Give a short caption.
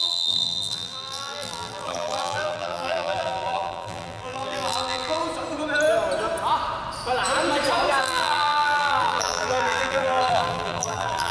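Basketball game sounds in a large gym: a ball bouncing on the hardwood floor and footfalls in quick impacts, echoing in the hall.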